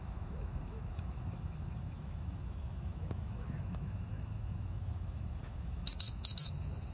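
A dog-training whistle blown in four quick blasts of one high pitch, in two pairs, about six seconds in, trailing into a faint held note. A low thump follows just before the end.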